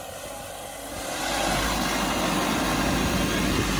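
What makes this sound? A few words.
tractor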